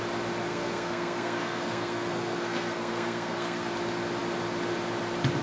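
Steady background machinery hum with one constant tone. A couple of light knocks near the end as the loose scroll compressor is tilted and handled.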